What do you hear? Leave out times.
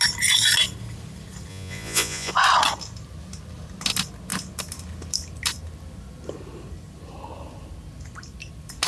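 Metal spoon and glass bowl clinking and tapping as a bowl of chili sambal is picked up and tipped.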